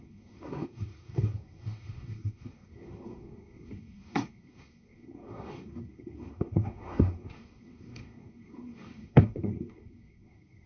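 Handling noises: irregular knocks and clunks of hard objects being picked up and set down, with a sharp click a little before halfway and the loudest knock near the end, over a faint steady hum.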